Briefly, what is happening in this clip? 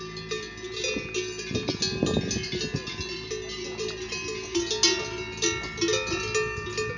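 Several cowbells on grazing brown cows clanking irregularly, their overlapping ringing tones struck again and again as the cows move.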